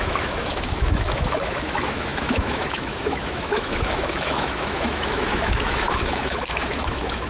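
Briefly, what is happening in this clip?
Calm sea water lapping and trickling among shoreline rocks, with small splashes and gurgles.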